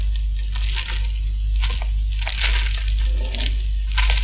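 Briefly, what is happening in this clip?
A run of short, irregular scraping and rustling noises over a steady low mains hum.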